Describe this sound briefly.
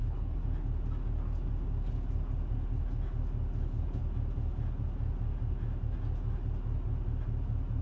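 Isuzu Cubic (KC-LV380L) city bus's V8 diesel engine running at a steady low speed, most likely idling, with an even low-pitched sound and no change in revs.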